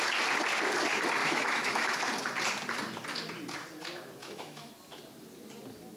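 Audience applauding, the clapping thinning and dying away about halfway through.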